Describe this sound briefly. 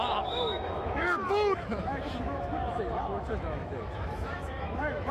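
Overlapping voices of players and onlookers calling and shouting during a flag football game, inside a large air-supported sports dome.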